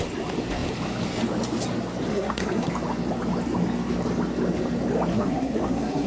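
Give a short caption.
Aquarium filtration running in a fish room: steady trickling and bubbling water from the tanks' filters, over a low steady hum.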